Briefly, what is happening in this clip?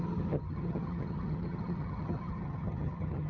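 Motor scooter's small engine running steadily at cruising speed, with road and wind noise.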